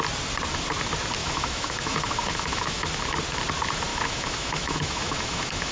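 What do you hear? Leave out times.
Tennis balls being struck by rackets and bouncing on a clay court.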